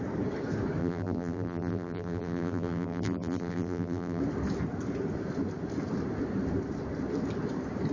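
Steady roar of an Airbus A319 cabin in flight: engine and airflow noise, with a few light clicks from the meal tray being handled.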